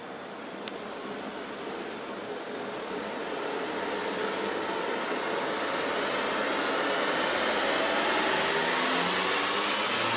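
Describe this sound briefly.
Turbocharged four-cylinder engine of a VW Golf Mk6 GTI, fitted with an Arma Stage 2 variable-valve air intake, revving under load on a chassis dyno in one long pull. The engine note climbs steadily in pitch and grows louder throughout.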